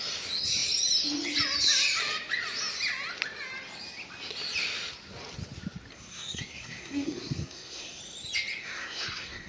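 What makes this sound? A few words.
animal calls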